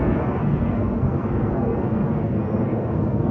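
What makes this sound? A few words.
airplane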